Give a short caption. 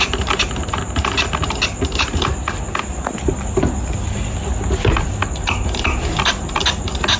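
Quick, irregular runs of small plastic clicks and taps as toy vegetable pieces are handled and pushed around in a plastic toy sink.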